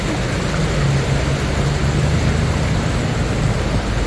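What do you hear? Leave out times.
Steady rush of a shallow, fast river running over riffles.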